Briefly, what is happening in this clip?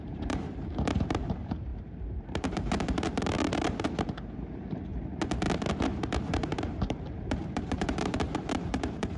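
Aerial fireworks display: rapid salvos of shell bursts, bangs and crackle going off in quick clusters.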